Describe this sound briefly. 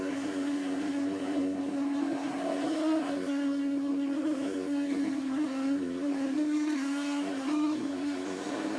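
Twin-turbo V16 engine of a Mack burnout truck held steadily at high revs through a long burnout, its pitch wavering slightly, with the drive tyres spinning against the track.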